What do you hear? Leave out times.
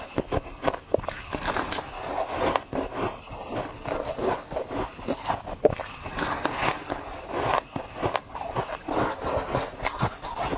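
Soft shaved ice being bitten and chewed close to the microphone: dense, crisp crunching and crackling that goes on without a break.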